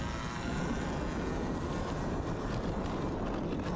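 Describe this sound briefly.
Talaria Sting electric dirt bike under way: a steady rush of wind and trail noise, with the electric motor's whine coming and going at a steady pitch.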